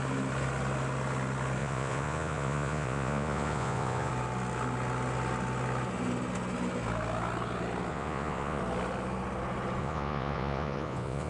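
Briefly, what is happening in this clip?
Compact 4WD tractor's diesel engine running steadily under load as it drives through deep mud.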